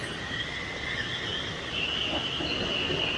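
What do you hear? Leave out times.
Steady hiss of a water spray jet striking a motorcycle's wheel, frame and engine area. A high tone in the hiss shifts up and down as the jet sweeps across the parts.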